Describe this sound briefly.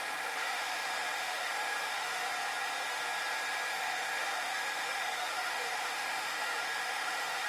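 A shop machine running steadily: an even motor whir and rush of air with a constant high whine, unchanging throughout.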